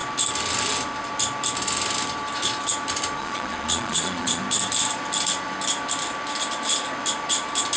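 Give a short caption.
Lego Technic pendulum clock with a pin-wheel escapement.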